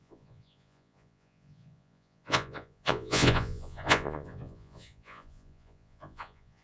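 Sliding-blade paper trimmer cutting card stock: the blade carriage is drawn along the cutting rail, giving a few loud scraping, clicking strokes about two and a half seconds in, then lighter clicks as it settles.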